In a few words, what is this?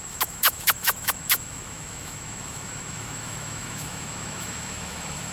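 animal call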